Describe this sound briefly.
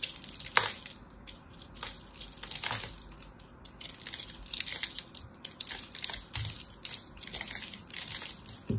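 A small knife blade cutting into a ball of dry, crumbly pressed soap shavings.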